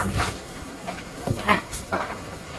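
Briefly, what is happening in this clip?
Scattered short clinks and knocks with a few brief squeaks from a steel ladle and gloved hands working over a whole sturgeon in a stainless-steel tray, as hot water is ladled over the fish.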